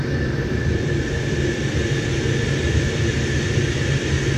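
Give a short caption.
Steady hum and hiss of a running snowmelt heating plant (gas boilers firing and circulator pumps moving water through the floor-loop manifold), with a few faint clicks.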